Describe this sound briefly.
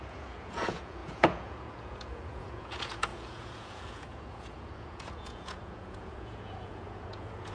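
Clicks and clunks from a DVD player's disc tray mechanism as a disc is handled and the tray is worked.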